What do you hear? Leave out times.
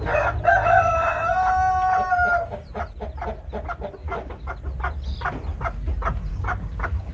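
Bantam chickens.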